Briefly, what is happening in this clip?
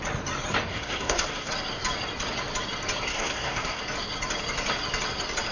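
Wire whisk beating egg yolks and water into a sabayon in a stainless steel saucepan, the base of a béarnaise sauce cooking slowly on low heat. The wires make a rapid, steady scraping and ticking against the pan, with a few louder clinks.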